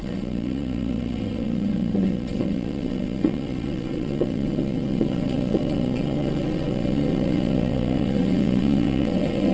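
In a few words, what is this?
air filter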